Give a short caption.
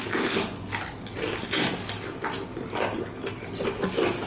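Eating sauced fried chicken wings with the fingers: biting and chewing with wet mouth sounds, heard as a steady run of short sharp clicks and crackles.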